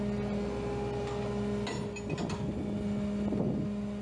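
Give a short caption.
Isuzu 6HK1 7.8-litre inline-six turbo diesel running steadily.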